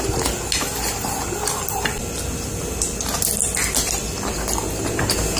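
A person chewing octopus close to the microphone: wet squishing and lip smacks with scattered sharp clicks, over a steady low hum.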